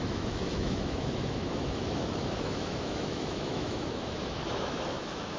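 Sea surf washing and breaking over breakwater boulders and concrete tetrapods, a steady rush of water, with wind buffeting the microphone.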